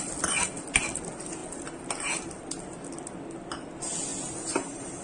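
A metal spoon scraping and clinking against a small tempering pan as a mustard-seed and curry-leaf tempering is tipped into a steel bowl of chutney: scattered sharp clinks, the strongest about a second in.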